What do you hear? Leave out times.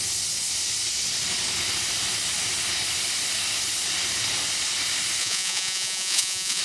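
JNR Class C11 steam tank locomotive C11 227 blowing steam from its open cylinder drain cocks.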